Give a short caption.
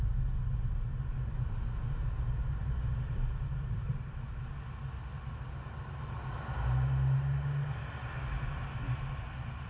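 Car driving through city streets: a steady low rumble of engine and road noise, with a hiss of tyres and traffic that swells and fades a few times.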